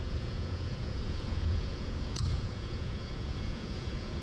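A single sharp metallic click about halfway through, the screwdriver's metal tip holder knocking into its rack as the robot arm lowers it, over a steady low hum.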